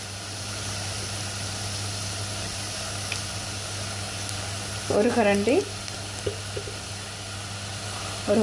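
Sliced beetroot sautéing in sesame oil in a clay pot: a steady, soft sizzle.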